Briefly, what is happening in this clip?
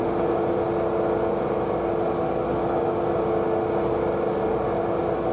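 Steady engine drone with a constant pitched hum.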